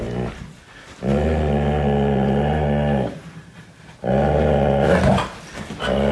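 Giant Schnauzer growling with a milk bone in its mouth: three long, steady growls, the last running on past the end. It is a play growl, guarding the treat in a game of keep-away.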